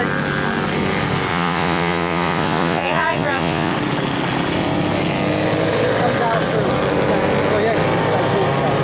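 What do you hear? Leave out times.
Small racing engines running steadily as several small race vehicles lap a dirt track.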